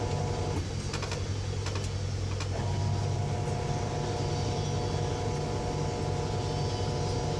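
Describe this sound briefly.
Electrolux EWT705WN washing machine spinning, heard from inside the drum: a steady low motor hum.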